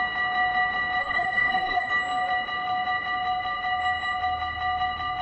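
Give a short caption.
Warning bells of a Dutch automatic level crossing, ringing in rapid, even strokes: the signal that a train is coming and the half barriers are going down.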